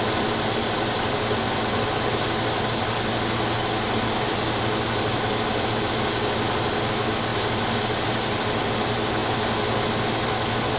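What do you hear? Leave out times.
Steady hum and hiss of background machine noise, unchanging throughout, with a faint low electrical-sounding hum underneath.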